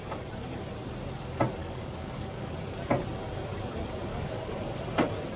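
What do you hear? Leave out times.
Oil sizzling steadily in a large wok of deep-frying fish.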